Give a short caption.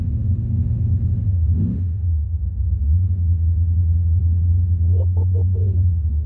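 Heard from inside the cabin.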